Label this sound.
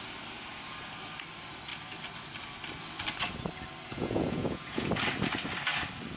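footsteps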